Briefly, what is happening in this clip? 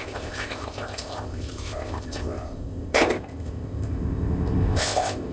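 Water splashing in a kitchen sink as something is rinsed under the tap.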